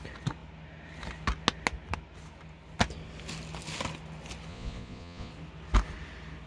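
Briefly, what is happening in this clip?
Plastic Blu-ray cases being handled: a string of sharp clicks and snaps as an open case is shut and put aside and the next one picked up, with a brief rustle in between.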